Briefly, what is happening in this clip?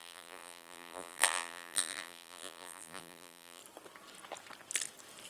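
Close-up eating sounds.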